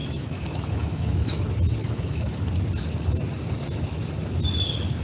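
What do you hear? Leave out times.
Cricket trilling steadily at a high pitch, with a few short chirps and faint clicks over a low background rumble.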